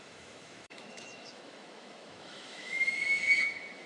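Locomotive whistle on a light railway, blown once near the end as a high steady note with a breathy hiss, lasting about a second and a half.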